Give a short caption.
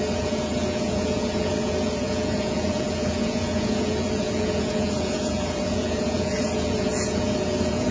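Steady machine hum and hiss.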